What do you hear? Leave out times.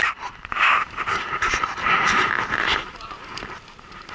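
Heavy panting breaths in irregular bursts, with quieter gaps between them.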